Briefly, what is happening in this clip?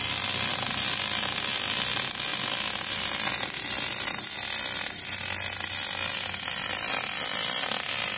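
Gas-shielded MIG/MAG welding arc of an orbital pipe-welding carriage running a weld on a steel pipe: a steady hiss.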